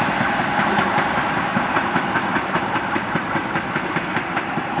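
Passenger carriages of a departing suburban train rolling away over the rails: a steady rushing noise with wheels clicking over rail joints, slowly fading as the train recedes.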